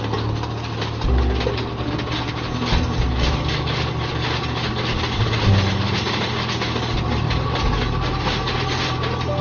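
Tractor diesel engine running steadily, with a continuous rough scraping noise over it.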